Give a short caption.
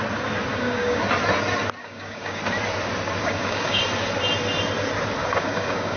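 Bulldozer engine running steadily.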